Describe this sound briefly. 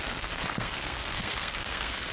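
Steady rain falling, with scattered louder drops ticking singly through it.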